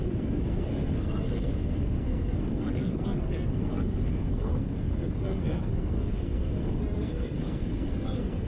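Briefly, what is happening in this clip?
Wind rushing and buffeting over the microphone of a camera carried through the air on a tandem paraglider in flight, a loud steady rumble, with faint voices under it.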